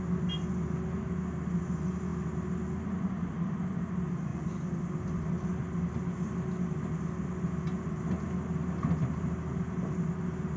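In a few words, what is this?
excavator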